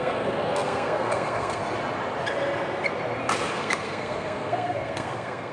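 Badminton rally: sharp cracks of rackets striking the shuttlecock, about one a second, the loudest about three and a half seconds in, over the steady background noise of a large indoor hall.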